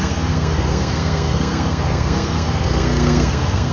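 A boom lift's engine running steadily, with a low, even hum.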